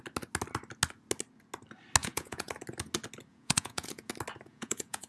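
Typing on a computer keyboard: a steady run of irregular key clicks, with a couple of louder strokes about two and three and a half seconds in.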